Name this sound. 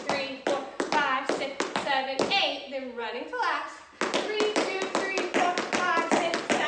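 tap shoes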